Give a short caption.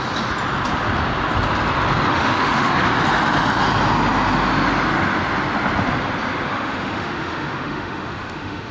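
Street traffic: a car passes.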